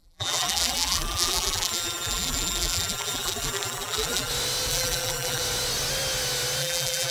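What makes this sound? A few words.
drone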